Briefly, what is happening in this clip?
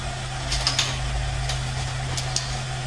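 Hotel room door being opened: several short clicks and rattles of the handle and latch over a steady low hum.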